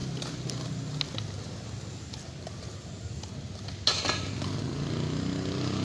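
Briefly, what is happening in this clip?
Skateboard wheels rolling over concrete, a steady low rumble, with several sharp clacks of boards striking the ground scattered through it.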